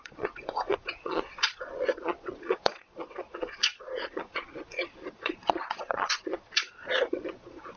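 Close-miked chewing and crunching of broccoli florets, an irregular stream of short crunches and clicks.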